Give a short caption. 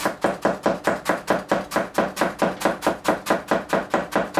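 Rectangular cleaver finely shredding cabbage on a white plastic cutting board.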